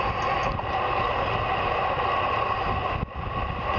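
Steady wind rush over the microphone of a bike-mounted camera on a road bike moving at speed, mixed with road noise. It cuts off abruptly at the end.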